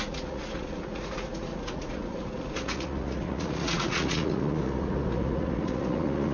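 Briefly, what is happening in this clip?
Inside a city route bus: the engine idles with a steady hum while the bus stands, with scattered clicks and rattles.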